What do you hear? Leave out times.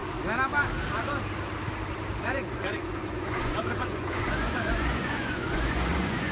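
Scania truck's diesel engine held at steady raised revs.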